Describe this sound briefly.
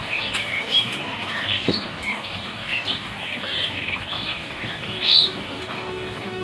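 Small birds chirping: many short, quick calls scattered throughout, over a faint steady background hiss.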